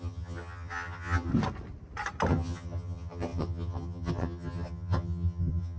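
Grey plastic folding dog ramp knocking and clicking as it is folded up, with scattered crunches of feet on gravel.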